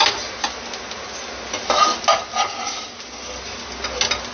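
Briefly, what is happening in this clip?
Kababs sizzling as they shallow-fry in a non-stick pan, while a spatula scrapes and knocks against the pan to lift them out.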